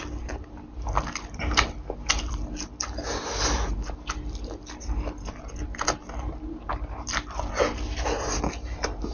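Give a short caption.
Close-miked chewing and wet lip smacks of spicy chicken isaw (chicken intestines) and rice eaten by hand, with many small sticky mouth clicks. A faint steady hum runs underneath.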